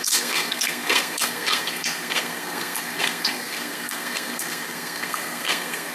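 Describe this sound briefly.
A Jimmy John's dill pickle spear being bitten and chewed close to the mouth.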